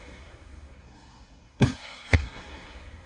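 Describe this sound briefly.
Fireworks display: aerial shells launching and bursting in a long run of sharp bangs at uneven intervals, some in quick clusters.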